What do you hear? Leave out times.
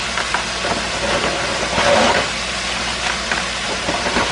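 Ground beef and Italian sausage sizzling steadily as they brown in a pan. A few short rustles and knocks come through it as dry lasagna noodles are handled out of a cardboard box and into a pot.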